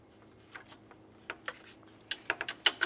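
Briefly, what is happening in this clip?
Intermittent clicks, clatters and knocks of plastic lock clips and parts being worked by hand as a Ford Fiesta's radiator is pried and lifted free of the A/C condenser, under a faint steady hum.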